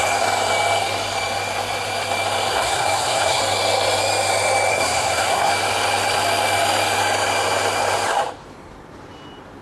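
Small domestic electric burr coffee grinder running on its timed dose, a steady motor whine as it grinds beans into a portafilter, cutting off abruptly about eight and a half seconds in when the timer ends.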